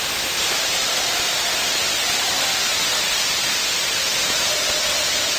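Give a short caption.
Ground fireworks burning with a steady, loud hissing rush of spraying sparks, with a faint wavering whine underneath.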